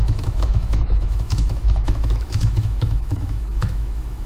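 Typing on a computer keyboard: an uneven run of quick key clicks.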